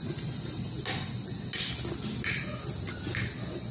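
A metal fork clicking against a plate while picking up cucumber and lettuce salad: four or five short sharp taps, spaced about half a second to a second apart.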